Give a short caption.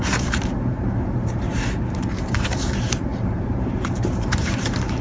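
Clear plastic sleeve pages of a photocard collect book being flipped: faint crinkles and light clicks at irregular moments, over a low steady hum.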